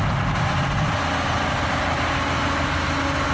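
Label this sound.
straddle carrier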